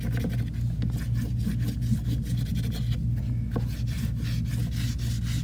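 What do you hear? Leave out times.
Oil pastel scribbling on paper: irregular scratchy rubbing strokes going on without pause, over a steady low hum.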